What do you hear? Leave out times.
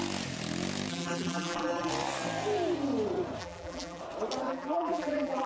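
Dirt bike engines revving hard on a steep hill climb, the pitch repeatedly rising and falling with the throttle.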